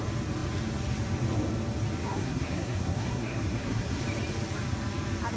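Drone's propellers buzzing steadily overhead as it hovers, an even hum with several steady tones.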